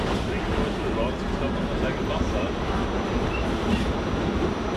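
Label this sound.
subway train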